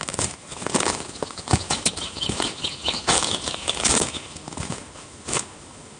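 Footsteps crunching on a dry forest floor of dirt and twigs, an irregular run of crackles and snaps with the loudest snap about three and a half seconds in, thinning out near the end.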